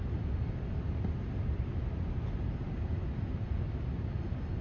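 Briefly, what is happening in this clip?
Steady cabin noise of a Boeing 787-8 in flight on approach, heard from a window seat behind the wing: a low, even rumble of airflow and its Rolls-Royce Trent 1000 turbofan engines.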